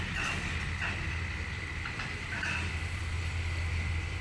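Diesel locomotive engine running with a steady low hum, with a few short clicks over it.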